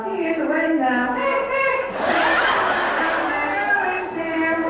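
Ventriloquist's high-pitched falsetto puppet voice chattering and giggling, with a short burst of laughter about two and a half seconds in.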